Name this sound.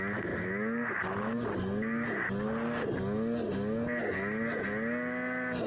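snowmobile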